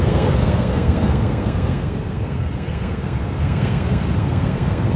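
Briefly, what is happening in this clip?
Ocean surf breaking and washing through boulders on a rocky shore.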